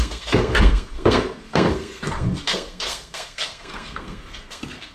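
Irregular knocks and clicks from doors being opened and from footsteps and a dog moving about a small entryway.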